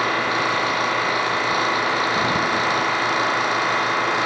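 End mill on a Sharp LMV-50 manual turret milling machine cutting 6061-T6 aluminium, squaring up the end of a block: a steady whine of the cut.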